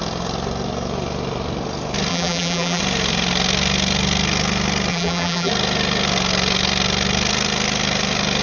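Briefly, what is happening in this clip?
Argo Avenger amphibious UTV's engine running steadily as the vehicle pushes through reeds.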